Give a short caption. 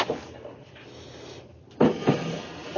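Boxes and small items being handled on a desk.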